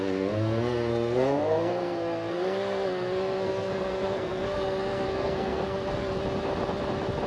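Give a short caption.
Can-Am Maverick X3 DS's turbocharged three-cylinder engine accelerating hard through a Yoshimura exhaust with cat-delete pipe and a tri-pipe tail mod meant to raise the exhaust note's pitch.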